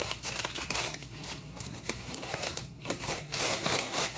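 Packing material rustling and crinkling in quick, dense crackles as a mailed plant is unwrapped by hand.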